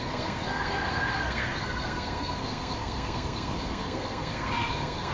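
Yellow-vented bulbul giving short chirping calls, a phrase about half a second in and another near the end. A steady high pulsing of about four beats a second and a faint steady hum run under it.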